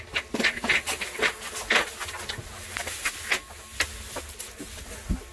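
Handling noise from an office chair being lifted and carried across carpet: scattered light clicks and knocks, the sharpest about two-thirds of the way through, and a dull thump near the end.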